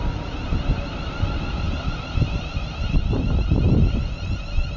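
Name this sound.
electric train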